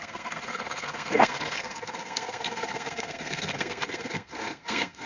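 Homemade two-man wooden-framed buck saw cutting across a log, pulled back and forth by two people: a steady rasping of the blade through the wood, then four separate, louder strokes in the last second and a half.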